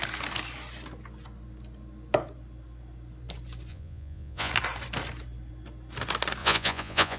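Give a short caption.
Paper takeout bag and food wrappers rustling and crinkling in irregular bursts as hands rummage inside and shift the wrapped food and lidded coffee cups, with sharp clicks and taps between the bursts. A low steady hum runs underneath.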